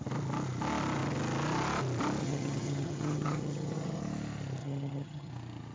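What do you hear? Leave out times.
Yamaha Raptor 350 quad's single-cylinder four-stroke engine revving up and dropping back again and again as it is ridden and pulled into wheelies.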